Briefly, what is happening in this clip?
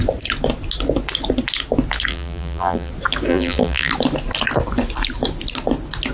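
Close-miked wet mouth sounds for ASMR: chewing, smacking and lip clicks in a rapid, irregular series.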